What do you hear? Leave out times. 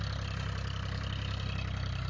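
Powertrac 439 tractor's diesel engine running steadily under load, a low even note, as the tractor works through deep paddy-field mud on cage wheels.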